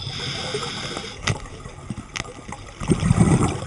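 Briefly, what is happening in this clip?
A scuba diver breathing through a regulator underwater.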